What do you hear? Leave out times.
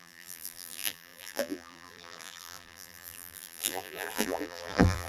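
Kayak paddling: paddle blades splashing and dripping water in irregular strokes.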